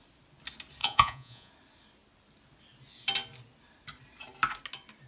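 Metal clothes-hanger hooks clicking and clinking as they are hooked into the slots of a chrome steel magic hanger. There are several separate sharp clicks with pauses between, the loudest about a second in.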